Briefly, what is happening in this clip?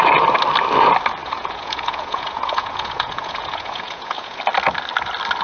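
Underwater sound picked up through an action camera's waterproof housing while swimming.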